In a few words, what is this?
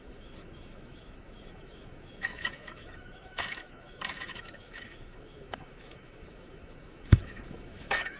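tool strikes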